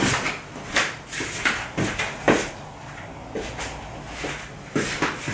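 Scattered light knocks and clunks of kitchen handling as the baked loaf is fetched from the oven, with a quieter stretch in the middle.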